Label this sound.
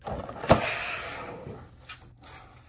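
plastic packaging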